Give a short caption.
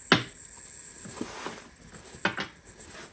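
A tarot deck being shuffled and handled on a table.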